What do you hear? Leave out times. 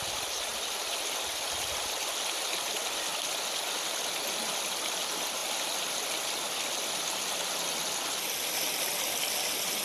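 River water rushing over rocks in shallow rapids, a steady noise.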